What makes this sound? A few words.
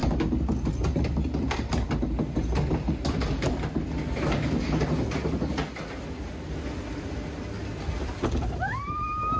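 log flume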